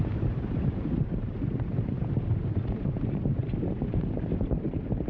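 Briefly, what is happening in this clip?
A group of horses galloping.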